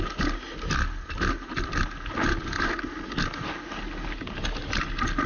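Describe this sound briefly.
Mountain bike riding down a dirt singletrack, heard from a camera on the bike or rider: steady rushing wind and tyre noise, with frequent sharp rattles and knocks from the bike over the bumps.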